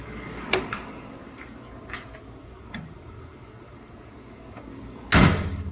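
A few light clicks and knocks, then a loud thud with a short ringing decay about five seconds in as a refrigerator door is swung shut.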